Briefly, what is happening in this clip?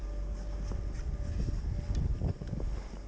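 Chairlift machinery at the loading station: a steady mechanical hum with a few held whining tones, and knocks and clatter as the chair picks up the riders, over a low wind rumble on the microphone.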